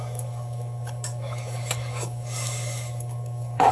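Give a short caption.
Hand tools prying and cutting at the heavily glued glass edge of a Samsung Galaxy S7 Edge phone: scattered scrapes and clicks with a few sharp snaps.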